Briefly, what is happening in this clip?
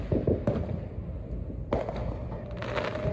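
Fireworks going off repeatedly: many sharp bangs and pops.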